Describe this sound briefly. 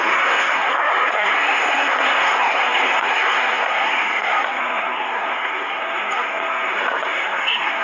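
Steady roadside traffic noise.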